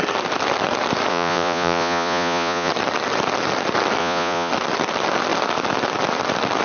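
Heavy rain falling on a tent, heard from inside: a steady dense hiss made of countless small drop hits on the fabric.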